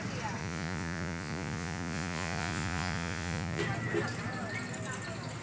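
Outdoor street-market ambience: a steady low engine hum from road traffic under a background babble of voices, with one brief click just before four seconds in.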